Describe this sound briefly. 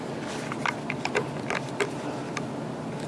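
Screwdriver turning small screws into a handheld radio's plastic battery pack, working back and forth.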